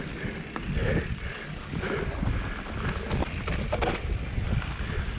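Mountain bike descending a dusty dirt trail: wind buffeting the microphone over the rumble of knobby tyres on dirt, with scattered clicks and rattles from the bike.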